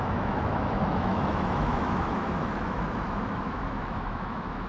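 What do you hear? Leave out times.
Road traffic around a roundabout: vehicles passing one after another, the engine and tyre noise swelling and fading.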